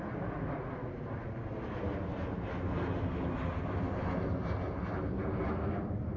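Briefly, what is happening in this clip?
Business jet climbing out just after takeoff and passing overhead.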